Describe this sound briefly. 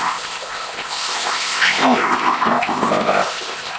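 A stream of water from a hose pouring steadily into a large iron wok and splashing into the fried meat and oil.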